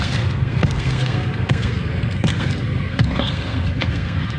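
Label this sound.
hoe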